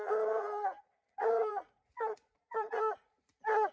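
Hunting hounds baying: one long drawn-out bawl, then about five short, choppy barks.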